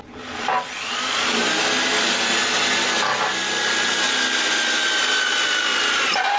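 Corded electric hand drill boring into sheet metal. The motor spins up about half a second in, runs steadily with a high whine for about five seconds, then stops suddenly. Near the end it runs again more quietly, its pitch falling as it winds down.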